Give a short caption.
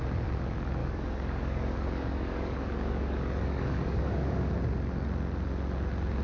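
Small propeller aircraft's engine running steadily in flight, with wind rushing over the microphone and swelling a few times.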